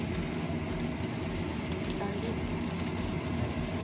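Fried rice with cabbage and corn sizzling in a frying pan while a wooden spatula stirs and turns it, over a steady low rumble.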